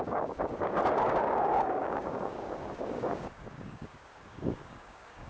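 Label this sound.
wind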